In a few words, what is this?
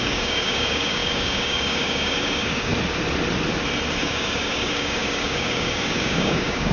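tow truck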